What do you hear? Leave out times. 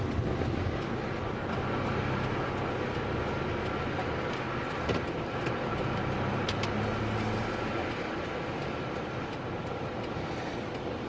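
Car engine and road noise heard from inside the cabin while driving.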